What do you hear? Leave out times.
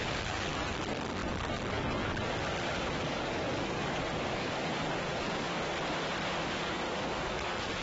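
Racing kart engine running at speed, heard from an onboard camera and buried in loud, steady wind buffeting on the microphone, so the whole sound is heavily distorted.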